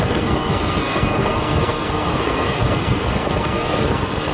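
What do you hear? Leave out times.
Outboard motor of an aluminium bass boat running under way at a steady speed, with wind buffeting the microphone.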